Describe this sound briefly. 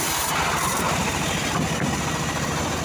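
Homemade bandsaw sawmill running and cutting through a teak log: a steady machine drone with the noise of the blade in the wood.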